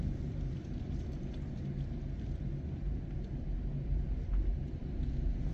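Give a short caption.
Storm surf and gale-force wind heard as a steady low rumble: big waves breaking over a seawall and seawater washing across a flooded promenade.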